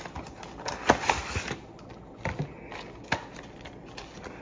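A cardboard product box and its clear plastic blister tray being opened and handled: scattered clicks, taps and rustles, busiest about a second in.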